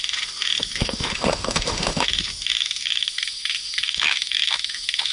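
A chorus of frogs calling, many short pulsed croaks repeating and overlapping over a steady high hiss, with a few sharp clicks in the first half.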